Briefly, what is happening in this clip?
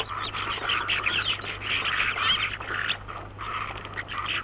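A flock of bramblings chattering and calling continuously at a feeder, many birds at once in a dense, unbroken twitter.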